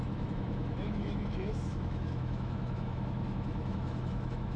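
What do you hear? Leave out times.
Boat engine idling steadily.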